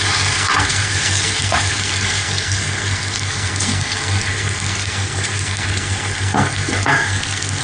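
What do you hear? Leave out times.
Tomato and onion sauce sizzling steadily in a frying pan as eggs cook in it, with four short sharp clicks.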